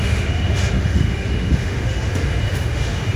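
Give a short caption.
Container freight train rolling past: a steady low rumble from the wagons' wheels on the rails, with a few scattered clicks and knocks.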